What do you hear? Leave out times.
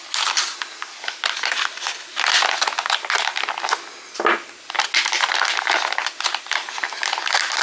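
Thin clear plastic packaging crinkling and crackling in irregular spurts with short pauses as fingers handle it and work it open with a small blade.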